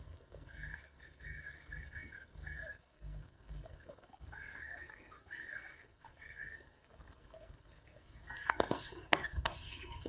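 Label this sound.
vegetation rustling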